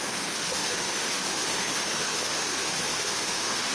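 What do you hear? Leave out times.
Small mountain waterfall and stream rushing over rocks, a steady, even rush of water.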